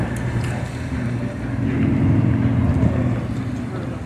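A car driving slowly past, its engine a low hum that grows louder about halfway through and fades near the end.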